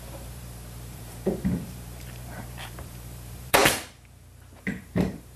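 Pneumatic upholstery staple gun fires once, a sharp crack that dies away quickly, driving a staple through cotton padding into a wooden chair arm. A few dull knocks from handling the gun and the frame come before and after it.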